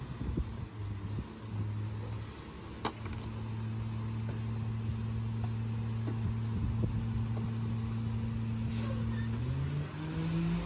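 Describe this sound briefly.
McNeilus rear-loader garbage truck's engine idling.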